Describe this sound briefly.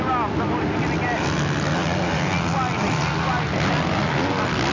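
A massed field of hundreds of off-road motorcycles (enduro and motocross bikes) racing at full throttle: a dense, continuous drone of many engines at once, their pitches constantly rising and falling as riders shift and rev.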